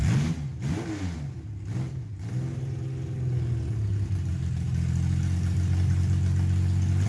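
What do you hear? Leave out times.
Freshly rebuilt air-cooled Porsche 911 flat-six, enlarged from a 3.0 SC to 3.5 litres and fed by individual throttle bodies, firing up with a few sharp blips before settling into a steady idle.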